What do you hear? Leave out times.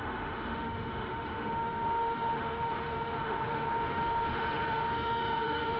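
Diesel-electric locomotives hauling a coal train approach, running with a steady high-pitched whine that grows louder as they near.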